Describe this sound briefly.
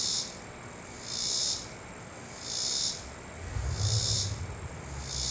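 Insects calling.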